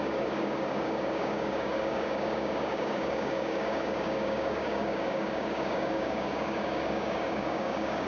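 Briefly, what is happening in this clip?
Tractor diesel engine running steadily under load as grass silage is spread and packed on a clamp. The tone changes abruptly at cuts between shots.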